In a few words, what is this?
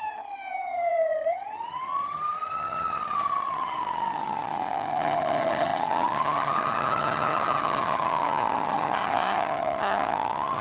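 siren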